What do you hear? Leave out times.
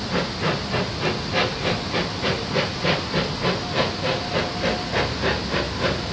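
Steam locomotive approaching while working steam.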